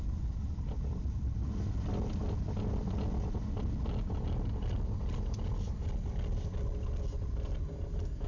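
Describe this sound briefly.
Cessna's single piston engine and propeller running at low power as the plane rolls out and taxis after landing, a steady low drone heard inside the cabin.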